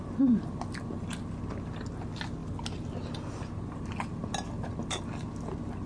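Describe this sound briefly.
Close-miked eating: chewing and biting of sticky rice and roast chicken, with scattered sharp clinks of metal spoons against a glass bowl and dishes, over a steady low room hum.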